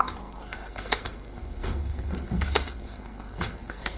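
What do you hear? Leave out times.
Computer keyboard being typed on.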